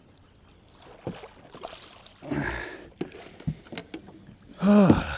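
Landing a striped bass with a net from a small boat: scattered light knocks and handling clatter, with two short wordless grunts, the louder one near the end.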